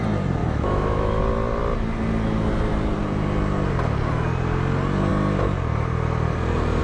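Bajaj Dominar's single-cylinder engine pulling away and accelerating. The engine note steps up and down several times as the bike gains speed and changes gear, with a dip about three and a half seconds in.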